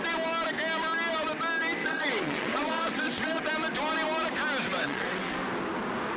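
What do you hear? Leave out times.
Several midget race cars' engines running hard on a dirt oval, their pitch rising and falling over and over as the cars pass through the turns.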